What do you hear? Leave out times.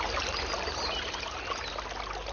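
Steady rushing noise like running water.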